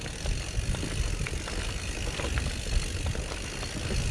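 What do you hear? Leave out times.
Mountain bike ridden downhill over a rocky trail: wind rumble on the camera microphone with the tyres, chain and frame rattling and knocking over stones.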